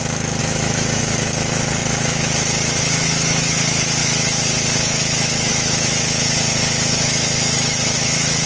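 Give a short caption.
Lawn mower engine running steadily, driving the blade of a homemade band sawmill as the saw head cuts along a log.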